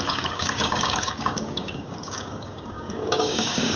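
Wet sliced Thai eggplant tipped from an aluminium colander into a steel bowl in a sink, with splashes, drips and light knocks of metal on metal. About three seconds in, the tap is turned on and water runs steadily into the bowl to rinse the salted slices.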